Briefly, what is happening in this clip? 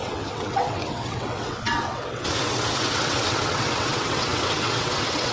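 Garlic and onion frying in peanut oil in a stainless steel wok, with two sharp clicks of the spatula against the pan.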